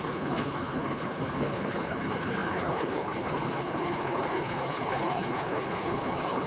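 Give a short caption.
Shin-Keisei 8000-series electric train running, heard from the driver's cab: steady wheel and running noise with occasional clicks over rail joints.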